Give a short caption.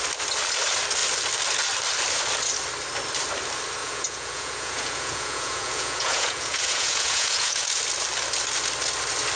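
Hitachi Zaxis 200 excavator demolishing an old timber log-cabin house.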